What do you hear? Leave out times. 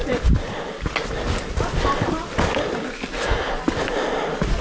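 Hiker's footsteps climbing a rocky trail, irregular scuffs and knocks on stone and grit, with breathing close to the microphone.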